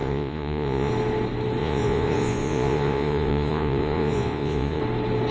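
A steady low hum with a faint held tone over it; no distinct event stands out.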